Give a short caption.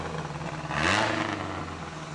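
Freshly rebuilt Lancia Fulvia 1600 narrow-angle V4 running just after its first start.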